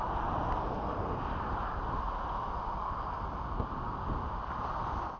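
Steady rushing of wind on the microphone mixed with traffic noise from the adjacent highway bridge; the sound drops out for an instant near the end.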